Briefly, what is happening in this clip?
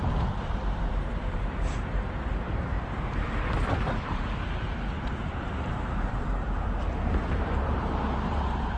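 Road traffic on a busy street: cars passing close by in a steady rumble of engines and tyres.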